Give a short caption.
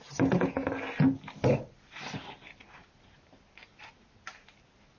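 A paperback book being handled and put down.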